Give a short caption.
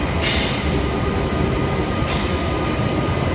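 ÖBB Railjet passenger train rolling past on a station track, its wheels running over the rails with steady high squealing tones.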